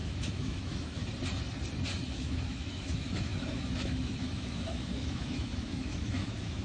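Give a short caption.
Freight train's covered boxcars rolling past close by.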